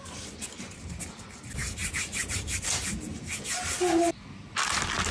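Irregular rubbing and scraping, with a louder, sharper scrape near the end.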